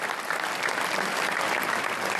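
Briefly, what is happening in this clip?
Concert audience applauding: dense, irregular hand claps from a large crowd.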